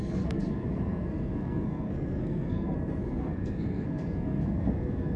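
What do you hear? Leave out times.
Steady rumble of a moving passenger train heard from inside the carriage, with a faint high steady whine over it.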